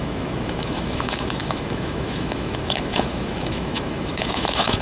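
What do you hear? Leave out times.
Plastic sleeves of a CD case crinkling and rustling under fingers handling the discs, with sharp clicks and scrapes.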